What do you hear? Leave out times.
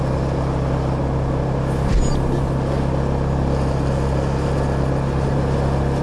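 Kymco Downtown 350i scooter's single-cylinder engine running.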